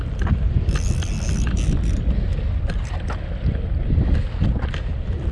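Wind buffeting the microphone as a steady low rumble, with scattered light clicks and a brief hiss about half a second in.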